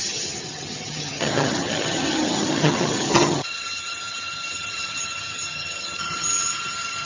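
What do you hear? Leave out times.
Handheld electric die grinder with a rotary carving burr working into hardwood.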